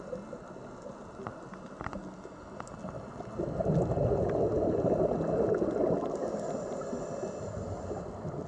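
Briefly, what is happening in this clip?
Scuba diver breathing through a regulator underwater.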